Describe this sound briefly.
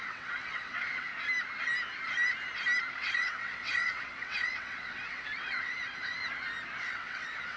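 A flock of gulls calling continuously, many overlapping cries at once.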